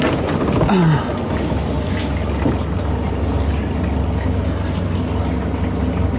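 Water running and dripping off a crab pot and its rope as the pot is hauled up out of the creek over the side of an aluminium boat, over a steady low rumble. A short grunt about half a second in.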